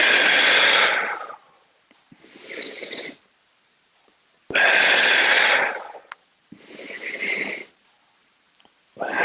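A man breathing hard and audibly in time with slow exercise repetitions: three loud breaths, about one every four to five seconds, with a quieter breath between each.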